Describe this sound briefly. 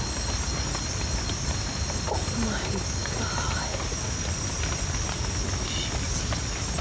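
Night-time rainforest insect chorus: a steady, high-pitched drone of many calling insects, with a few faint murmured voices now and then.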